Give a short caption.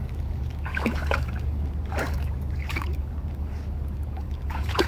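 Dog splashing and wading in shallow creek water.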